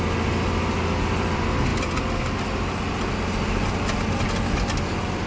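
Farm tractor engine running steadily under way, heard from the driver's seat, with a few light rattles about halfway through.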